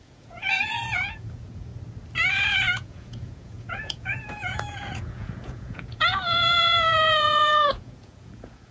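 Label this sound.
kitten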